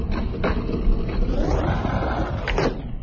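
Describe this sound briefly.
Skateboard wheels rolling with a steady low rumble, broken by a few sharp clacks of the board hitting and landing.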